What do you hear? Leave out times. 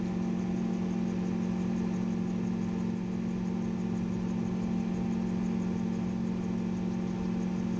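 Gyroplane engine running steadily in level flight, a constant drone with no change in pitch, heard from the cockpit.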